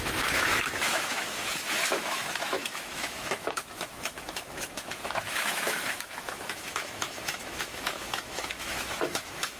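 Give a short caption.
Dry bamboo leaves and stems rustling and crackling as bamboo poles are dragged and handled, with many small clicks throughout.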